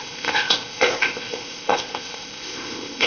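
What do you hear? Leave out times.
Wooden spatula scraping and tapping against a pan as macaroni and scrambled egg are stirred and tossed, in irregular strokes, over a faint frying sizzle.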